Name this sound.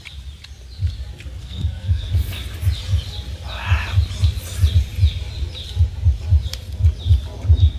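bird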